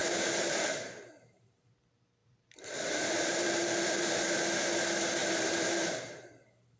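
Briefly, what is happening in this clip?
Hair dryer blowing.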